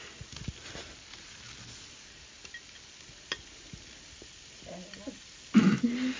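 Metal ladle scooping and scraping thick, ghee-rich halwa in a large aluminium pot and piling it onto a plate, with small scattered clicks over a faint steady hiss. A louder knock-and-scrape comes about five and a half seconds in, then a sharp clink about a second later.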